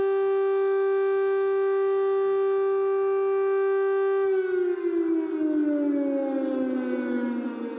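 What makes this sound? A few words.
siren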